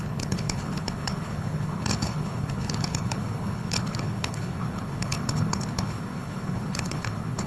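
Chalk stick scraped against the toothed edge of a stainless steel blade, shaving off flakes: faint, irregular sharp scratchy clicks, some in quick clusters.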